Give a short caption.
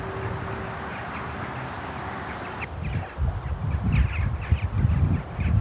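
A flock of jackdaws calling, many short sharp calls scattered throughout, over wind rumbling in gusts on the microphone.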